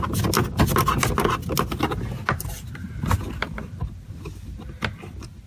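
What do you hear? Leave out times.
Ratcheting 8 mm flex-head gear wrench clicking in quick succession as it backs out an actuator mounting screw.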